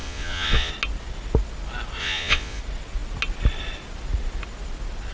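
A person breathing and sniffing close to the microphone in short breaths about a second apart, with scattered clicks and knocks from movement.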